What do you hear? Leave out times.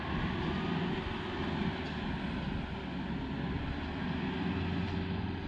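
Compact diesel tractor engine running under load while moving hay bales, its pitch slowly rising and falling.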